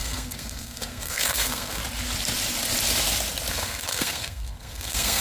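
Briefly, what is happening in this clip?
Machete chopping and trimming sugarcane stalks: irregular sharp chops, with the crackle and rustle of dry cane leaves being crushed and pulled aside.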